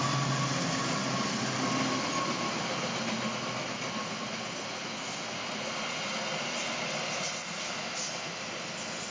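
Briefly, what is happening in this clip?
Passing trains hauled by diesel locomotives: first the engine drone of a locomotive.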